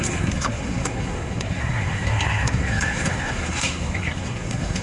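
Muscovy ducks pecking feed from a clay dish: scattered sharp taps of bills on the feed and dish over a steady low rumble. Faint bird calls come in about two to three seconds in.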